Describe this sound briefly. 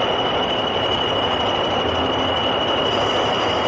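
English Electric Class 40 diesel locomotive running, with a steady high-pitched whistle throughout.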